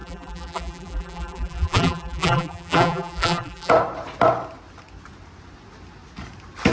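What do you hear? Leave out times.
Meat cleaver chopping raw meat on a cutting board.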